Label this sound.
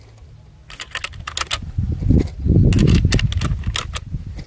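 handling noise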